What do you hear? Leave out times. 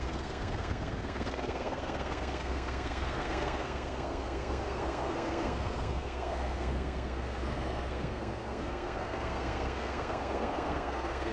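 Steady, loud rotor and turbine noise from a low-flying AgustaWestland AW101 Merlin helicopter; later a Westland Lynx helicopter is heard.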